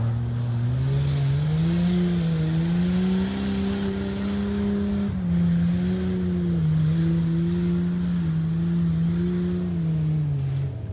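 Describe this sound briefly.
Off-road vehicle's engine revving hard as it is driven across a dirt field.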